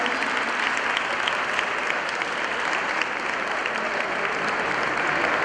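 An audience applauding, with many hands clapping steadily throughout.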